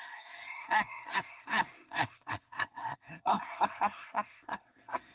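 A man laughing hard in a long run of short bursts, about three a second, fading out near the end.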